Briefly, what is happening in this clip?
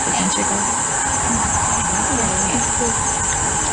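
Steady, high-pitched evening insect chorus, droning on without a break.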